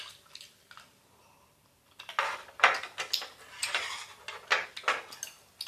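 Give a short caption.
Wooden utensils clinking and scraping against a glass bowl of saucy tteokbokki.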